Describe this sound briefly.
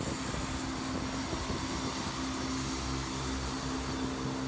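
West Midlands Railway Class 170 Turbostar diesel multiple unit passing and moving off.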